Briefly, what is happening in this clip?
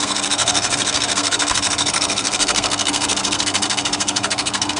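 Wood lathe spinning a large pippy oak disc.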